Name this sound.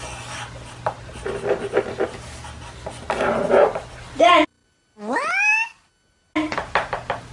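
voice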